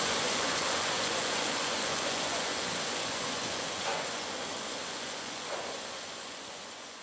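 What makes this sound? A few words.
water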